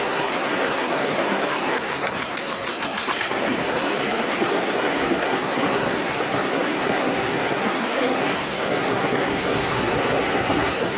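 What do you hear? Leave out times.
A small hammer tapping on bamboo in quick runs of sharp knocks, fixing a bamboo crossbar onto split bamboo poles, over the steady rush of a stream.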